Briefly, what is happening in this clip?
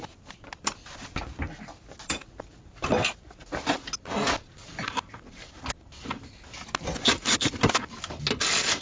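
Metal clinking and knocking as a bolt is handled and threaded into a shock mount under a car.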